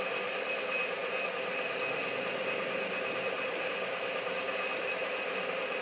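Metal lathe running at steady speed while a cutting tool turns down a spinning brass part, chips coming off. A steady motor hum with a higher whine over it.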